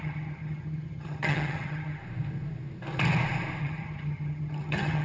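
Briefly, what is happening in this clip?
Squash rally.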